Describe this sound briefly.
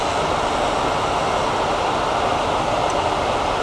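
Steady running noise of a lathe and its dust-collection hood, as a small carbide tool makes light cuts on the ends of a spinning aluminum honeycomb and resin pen blank.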